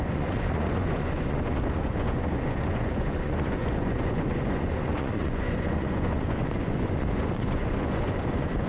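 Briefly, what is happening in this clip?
A 4x4 vehicle under way, giving a steady engine and drive noise with a faint constant whine. Wind noise hits the microphone throughout.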